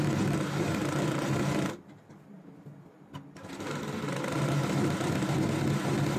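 Domestic sewing machine stitching a seam along a fabric strip, running in two bursts of a few seconds each with a short pause between them and a single click just before the second run.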